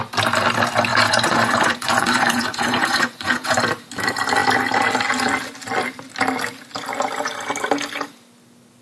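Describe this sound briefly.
Rainwater poured from a spouted cup into the narrow neck of a plastic bottle.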